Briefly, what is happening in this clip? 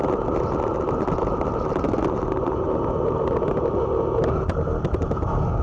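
Motorcycle engine running steadily while riding, with wind and road noise.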